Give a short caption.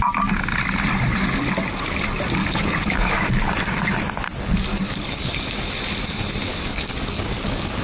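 Underwater sound picked up through a camera housing: a steady wash of water noise, with bursts of bubbling from scuba divers' exhaled air and scattered small clicks.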